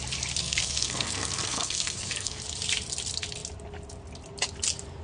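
Water running from an outdoor garden tap and splashing over a cupped hand. The flow eases off about two and a half seconds in as the tap is turned off, leaving a few drips.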